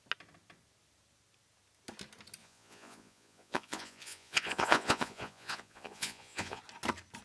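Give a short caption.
Irregular clicking and rattling of small hard objects being handled and moved on a workbench, in bursts with short quiet gaps.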